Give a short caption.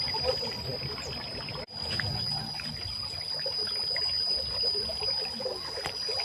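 Water trickling and spilling down the tiers of a stone garden fountain, a steady splashing, with insects keeping up a steady high-pitched whine over it.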